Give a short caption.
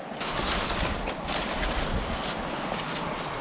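Dry dead branches and brush rustling as they are handled and pushed aside while gathering firewood. Frequent small clicks and snaps of twigs come through the rustling.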